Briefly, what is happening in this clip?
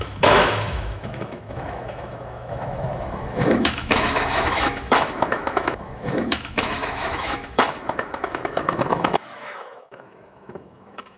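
Skateboards on concrete: wheels rolling, broken by many sharp clacks and slaps of board impacts.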